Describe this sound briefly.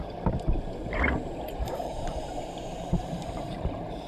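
Underwater sound of scuba regulator breathing.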